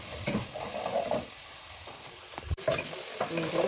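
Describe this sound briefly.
Garlic, onion and ginger frying in oil in an aluminium pan, sizzling steadily, while a spoon scrapes and clicks against the metal as they are stirred.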